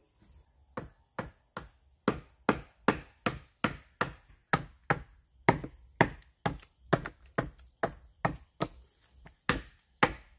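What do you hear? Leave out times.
The last strokes of a hand saw.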